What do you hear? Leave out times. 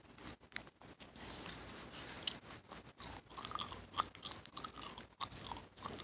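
Hubba Bubba bubble gum being chewed close to the microphone, with smacking and many sharp cracking snaps.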